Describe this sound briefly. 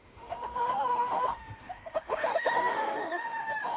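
Gamefowl roosters crowing again and again, one crow after another, with clucking in between.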